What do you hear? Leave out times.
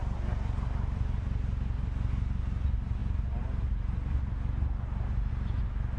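Subaru BRZ's flat-four boxer engine idling, heard close to the tailpipes through unequal-length headers and a Perrin 2.5-inch resonated exhaust: a steady low rumble with a fast, even pulse.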